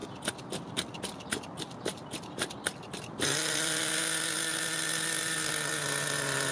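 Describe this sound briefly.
A run of light, evenly spaced clicks.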